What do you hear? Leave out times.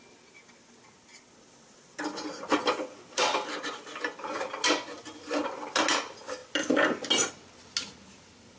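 Rusty pressed-steel toy parts being worked apart by hand and with needle-nose pliers: metal clinks, clicks and rubbing scrapes as pins and arms are pried loose.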